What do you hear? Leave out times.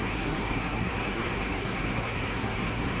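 Steady whir of a cooker hood extractor fan running above a gas hob.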